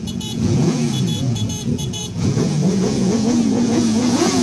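Several motorcycle engines revving over and over, their pitch rising and falling about once a second and overlapping.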